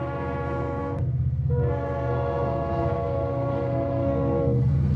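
Train horn sounding twice, first a short blast and then a longer one of about three seconds, over the steady low rumble of the running train.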